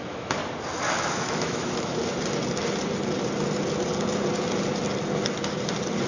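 Schlatter flash butt welding machine flashing the ends of a rail. After a sharp click about half a second in, a dense crackling of sparks sets in and carries on over a steady hum. This is the flashing stage that heats the rail ends before they are forged together.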